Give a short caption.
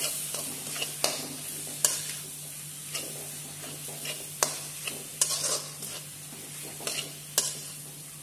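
Onion-tomato masala frying in a kadai while freshly added roasted spice powder is stirred in with a stainless steel spatula. The spatula scrapes and clinks against the pan.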